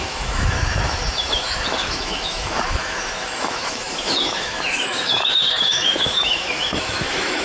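Wild birds singing in short chirping phrases, loudest a little past halfway, with a few scattered footsteps crunching on a leaf-litter path.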